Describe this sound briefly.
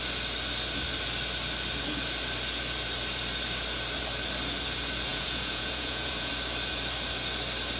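Kitchen tap running steadily off-camera, filling a roaster pan with water.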